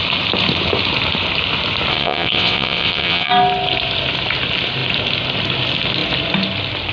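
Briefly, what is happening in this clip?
Tempe slices deep-frying in hot oil in a wok: a steady sizzle with many small crackles.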